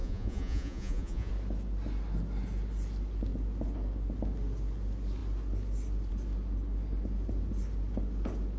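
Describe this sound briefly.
Marker pen writing on a whiteboard in short, irregular strokes, over a steady low hum.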